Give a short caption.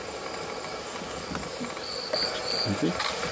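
Insects buzzing and chirping.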